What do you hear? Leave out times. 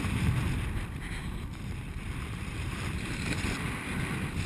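Wind rushing over the microphone of a camera on a paraglider in flight.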